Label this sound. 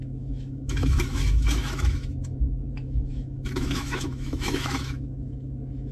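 plastic bag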